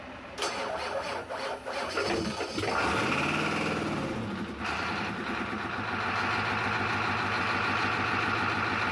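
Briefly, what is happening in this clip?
Rebuilt Ford/International 7.3 IDI V8 diesel on an engine stand being started by jumping the starter solenoid.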